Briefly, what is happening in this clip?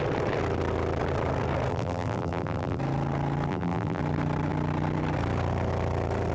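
Motorcycle engine running steadily while riding at road speed, with wind rushing over the microphone.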